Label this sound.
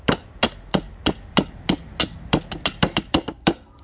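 knife chopping wood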